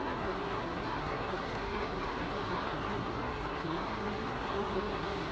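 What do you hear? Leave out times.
Wind rushing over the camera microphone in flight under a tandem paraglider, steady and loud.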